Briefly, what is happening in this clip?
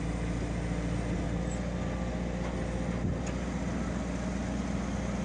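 Recovery truck's engine running steadily while its crane works.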